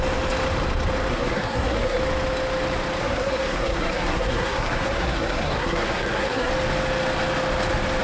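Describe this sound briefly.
Renault Master 135 dCi van's diesel engine idling steadily.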